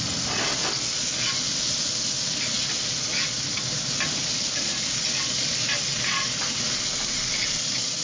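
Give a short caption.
Sliced red onions frying in butter in a hot cast-iron skillet: a steady, even sizzle, with scattered light clicks and scrapes of a metal utensil stirring them.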